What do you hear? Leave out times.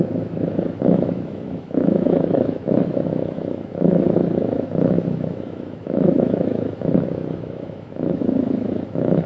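Domestic cat purring steadily.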